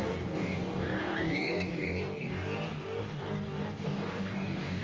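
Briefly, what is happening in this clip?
Cars doing donuts on asphalt: engines held at high revs while the tires squeal and skid, a wavering screech over a steady engine drone.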